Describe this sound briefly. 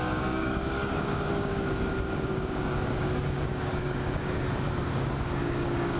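Bass boat's outboard motor running steadily at low speed.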